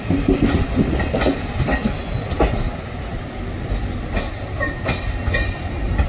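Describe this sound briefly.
ICF passenger coaches of an express train rolling past, wheels clattering over the rail joints in an irregular clickety-clack over a steady rumble.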